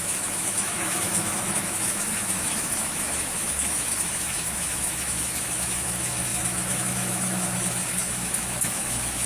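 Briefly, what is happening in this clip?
Hard rain falling steadily on tree leaves, an even hiss with a few sharp single drops tapping close by.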